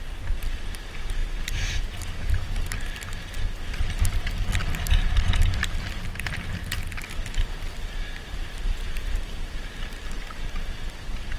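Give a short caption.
Bicycle riding over a snowy, slushy street, heard through a handlebar-mounted camera: a gusting wind rumble on the microphone, with tyre hiss and scattered small clicks and rattles.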